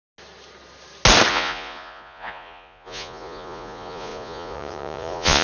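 Two loud revolver gunshots about four seconds apart, each with a long fading tail and a fainter echo about a second after it.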